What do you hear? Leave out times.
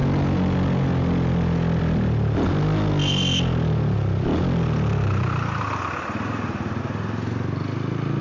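Motorcycle engine running under way in town traffic, its pitch rising as it accelerates and dropping at each gear change.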